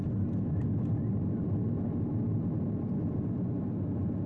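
Steady rumble inside the economy cabin of an Airbus A330-200 rolling on the ground just after landing, its engines running.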